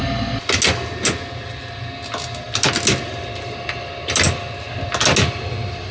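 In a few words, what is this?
air vent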